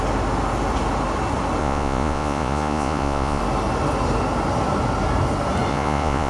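Istanbul M2 metro train running, heard from on board: a steady low rumble as it moves along a station platform.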